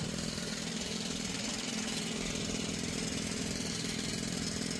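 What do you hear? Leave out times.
Crawler-mounted pneumatic drill rig drilling a blast hole in rock: a steady, loud mechanical noise from its engine and rock drill.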